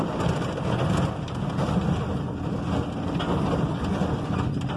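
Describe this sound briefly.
Steady in-cab road noise from a vehicle driving a dirt road: the engine running under the rumble of tyres rolling over gravel.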